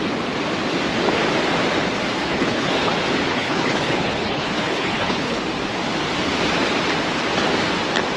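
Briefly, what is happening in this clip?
Ocean surf washing onto a beach.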